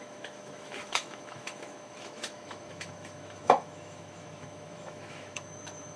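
Low steady hum with a few isolated sharp clicks, about a second or more apart, the loudest nearly four seconds in.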